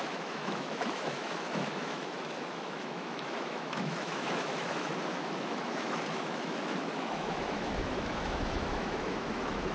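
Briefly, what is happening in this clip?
Fast, shallow river water rushing and splashing around a moving canoe.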